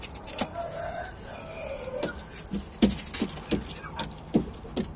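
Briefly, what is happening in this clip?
Chickens calling faintly.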